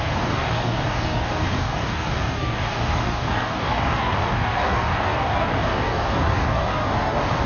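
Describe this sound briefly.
Honda 400X motorcycle's parallel-twin engine running steadily under way, with wind and road noise.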